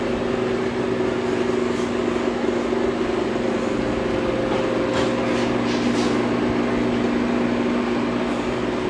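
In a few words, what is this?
hum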